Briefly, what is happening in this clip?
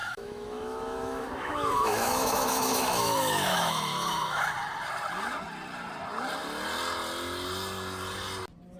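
Drift cars sliding through a corner, their engines revving up and down hard with tyres screeching. The sound cuts off abruptly a few times.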